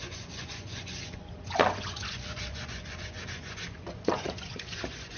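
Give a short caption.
A fiber helmet shell being wet-sanded by hand at a water trough: quick, continuous rubbing strokes over the shell, smoothing it down.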